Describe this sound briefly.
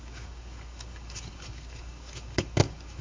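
Small screwdriver and machine screws clicking and tapping against an aluminium heatsink and circuit board as the screws are started into the stepper driver chips.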